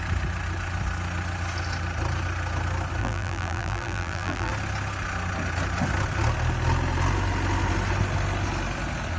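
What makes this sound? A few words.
engine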